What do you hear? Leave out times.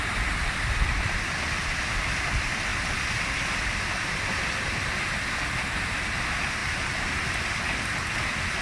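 Steady rushing of a small waterfall and stream running into a pond.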